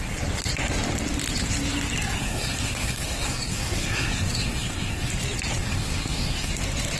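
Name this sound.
campfire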